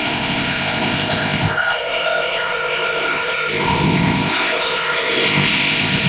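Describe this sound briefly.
Twin ALCO WDM-3D diesel locomotives, with ALCO 251 V16 engines, sounding their multi-tone horns.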